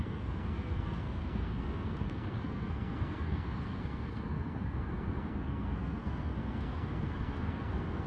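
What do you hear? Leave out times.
Steady rumble of a freight train rolling through a grade crossing.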